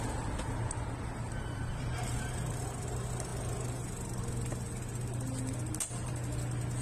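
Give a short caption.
City street ambience: car traffic on the road under a steady low hum.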